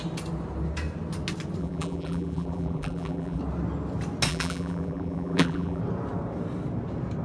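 Gym room sound: a steady low hum with scattered knocks and clanks of weight equipment, the sharpest about four and a half and five and a half seconds in.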